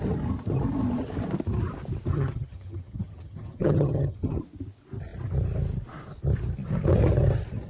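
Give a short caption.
Lionesses snarling and growling at one another in a series of harsh, irregular bursts as they squabble.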